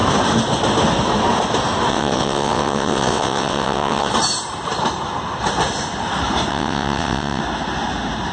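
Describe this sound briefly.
An Indian Railways WDP4D diesel locomotive (EMD two-stroke engine) and its express train running through a station at speed without stopping: the last of a horn blast dropping in pitch as the locomotive passes.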